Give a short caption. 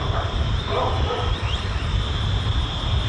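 Wind rumbling on the microphone, with the faint, wavering high whine of a small quadcopter's motors as it hovers overhead.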